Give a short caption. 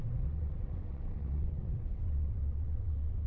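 A Scania truck's diesel engine drones steadily, heard from inside the cab while driving, with road noise over it.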